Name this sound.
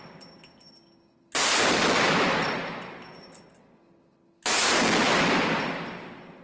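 pistol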